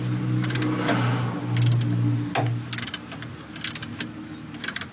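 Scattered metal clicks and taps from a wrench working a stubborn screw on the fuel filter's guard bracket, the loudest about two and a half seconds in. A steady low hum runs underneath.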